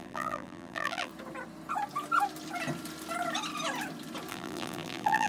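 Oil crackling and spitting as sliced onions deep-fry in a large kadhai of hot oil. Short, high chirping sounds break in over it again and again.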